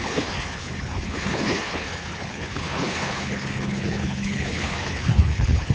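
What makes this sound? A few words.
waves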